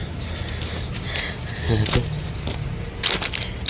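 Handling noise from a handheld camera being moved about under a parked car: a few sharp clicks and rustles over a steady low background, with a brief vocal sound about two seconds in.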